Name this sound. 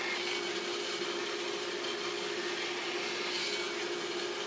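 bandsaw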